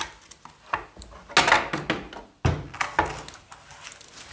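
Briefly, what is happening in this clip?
Metal hand tools clicking, knocking and scraping against scooter parts during disassembly.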